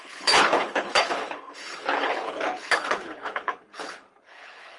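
Small 450 g combat robots knocking and clattering against each other and the arena walls, with sharp hits about half a second, a second and three seconds in and rattling between them.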